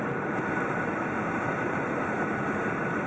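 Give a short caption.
Cabin noise of a Boeing 737 on final approach, heard beside the wing and its CFM56 turbofan engine: steady engine and airflow noise with a steady high whine.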